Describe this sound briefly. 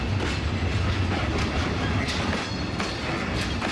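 Freight train of covered wagons rolling past close by: a steady, loud rumble of steel wheels on rail, with a running clickety-clack as the wheelsets cross the bolted rail joints.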